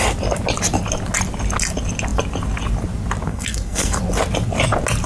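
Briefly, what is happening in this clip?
A person eating chicken leg curry and rice by hand: fingers mixing rice into the wet curry on the plate, and biting and chewing chicken and rice, with many short sharp mouth clicks.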